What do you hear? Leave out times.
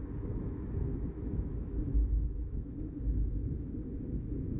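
Wind buffeting the microphone and tyre rumble from a bicycle riding along an asphalt cycle path, a steady low rumble.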